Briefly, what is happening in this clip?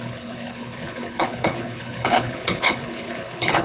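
Chicken and vegetables simmering in sauce in a steel wok with a soft sizzle, broken by scattered sharp pops and clicks that come singly or in quick clusters.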